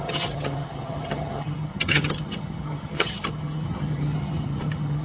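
Socket wrench with a 24 mm socket turning a cart's wheel axle nut to tighten it, giving a few scattered sharp clicks over a steady high-pitched drone.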